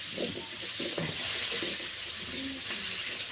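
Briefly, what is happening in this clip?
Sliced potatoes with onion and green chillies sizzling in oil in a steel wok, being sautéed while a metal spatula scrapes and knocks against the pan again and again.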